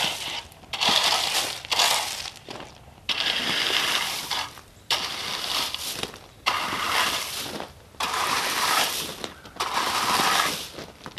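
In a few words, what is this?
rake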